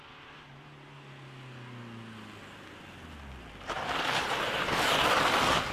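Renault Clio's engine revving as the car approaches, its pitch rising and then easing off, then turning loud and rough from about four seconds in as it accelerates past close by.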